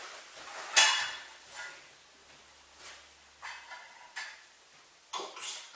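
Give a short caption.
Camping and survival gear being handled at a rucksack: fabric rustling and hard items knocking together.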